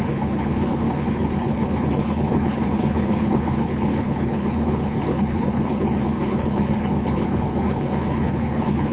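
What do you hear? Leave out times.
Cummins ISL9 diesel engine of a 2011 NABI 416.15 transit bus, heard from on board, running at a steady speed with an even hum that holds one pitch throughout.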